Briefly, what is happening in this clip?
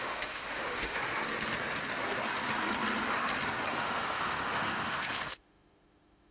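Hornby OO gauge Class 101 DMU model train running along the track, a steady rushing whir of motor and wheels growing louder as it nears, with a few sharp clicks.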